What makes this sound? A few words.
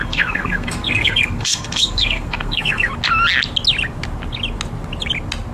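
budgerigar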